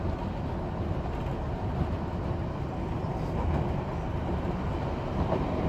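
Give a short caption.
Inside a Class 156 Super Sprinter diesel multiple unit on the move: the steady drone of its underfloor diesel engine and transmission, with the wheels rumbling on the track.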